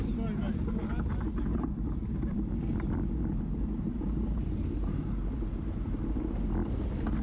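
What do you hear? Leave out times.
Road traffic on a busy city street heard from a moving bicycle, under a loud, steady low rumble of wind on the bike-mounted camera's microphone, with scattered short knocks and rattles.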